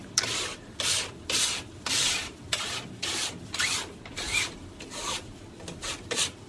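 A large hand-held scraping tool dragged over a painted canvas in short, repeated strokes, about two a second, each a dry scrape across the paint.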